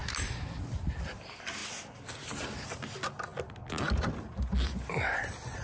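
Enclosed cargo trailer's side door being opened: a sharp click of the latch handle at the start and another just before half a second in, then handling noise and a cluster of knocks and low thumps about three and a half to four and a half seconds in.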